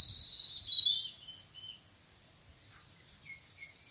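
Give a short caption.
Common nightingale singing.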